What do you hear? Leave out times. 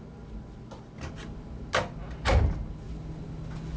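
Several sharp knocks.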